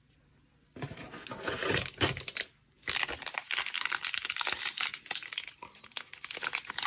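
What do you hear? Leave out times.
Trading card pack wrapper being torn open and crinkled by hand.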